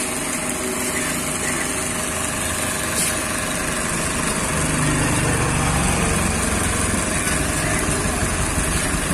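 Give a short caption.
Electric table fan running steadily, blowing air onto the glowing charcoal of a grill, with a steady hum and a few faint clicks.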